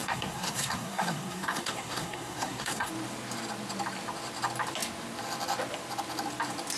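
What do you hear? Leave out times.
A hand carving chisel slicing and scraping into basswood: a string of short, irregular scratches and clicks as the blade pares off small chips.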